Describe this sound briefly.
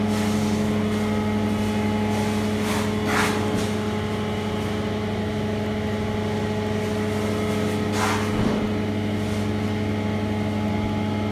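Steady low electrical mains hum, with a few faint clicks scattered through.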